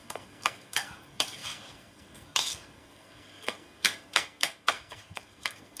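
A metal spoon clinking and scraping against a stainless steel bowl as roasted eggplant, tomato and pepper are stirred and mashed together: irregular knocks, a few a second. The knocks go quieter for a while in the middle, broken by one longer scrape.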